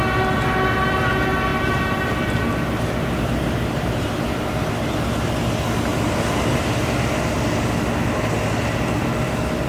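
A bugle holding its last long note of the ensign-raising call, fading out about two and a half seconds in, over a steady low machinery hum that goes on alone after it.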